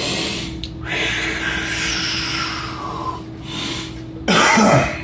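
A person breathing deeply: a breath in, then a long breath out with a faint falling whistle, followed by a short, loud cough or throat-clear near the end. A steady low electrical hum runs underneath.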